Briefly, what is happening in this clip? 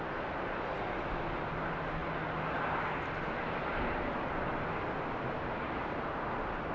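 Jet airliner engines running as an aircraft moves on the airfield, a steady rushing noise.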